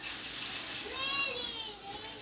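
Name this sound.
voice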